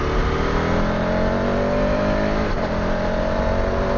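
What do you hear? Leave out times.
KTM 1290 Super Adventure's V-twin engine on its standard exhaust, accelerating with the pitch rising.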